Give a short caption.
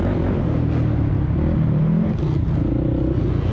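Onboard engine of a three-wheeled ATC racing on a dirt motocross track, its pitch rising and falling again and again as the throttle is opened and closed and it shifts gear, with wind rushing over the microphone.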